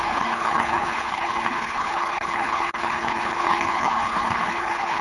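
Simulated engine sound of a Cirrus single-engine piston aircraft at climb power after takeoff, played by the flight simulator: a steady drone with a constant hum and no change in pitch.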